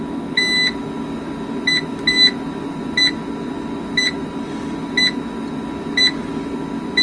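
EG4 6500EX inverter's control panel beeping as its buttons are pressed to set program 05 to "USE" and clear an error 61 communication fault. Short high beeps, a few close together in the first half, then about one a second, over a steady low hum.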